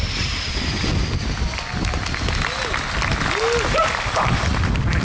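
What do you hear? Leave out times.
Boeing F/A-18C Hornet's twin General Electric F404 turbofans running hard in a display pass.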